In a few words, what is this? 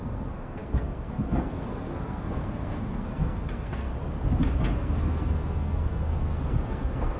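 train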